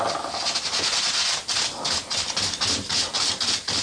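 Steel palette knife being wiped clean on tissue: a quiet run of short, irregular papery rubbing strokes.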